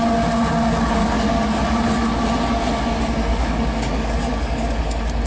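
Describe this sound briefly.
Diesel locomotive at the tail of a loaded coal train passing close with its engine running and wheels rolling on the rails.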